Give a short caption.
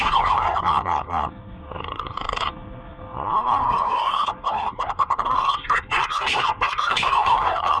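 Male pink-necked green pigeon (punai gading) singing, played as a lure call: two long phrases of loud, warbling whistles that glide up and down.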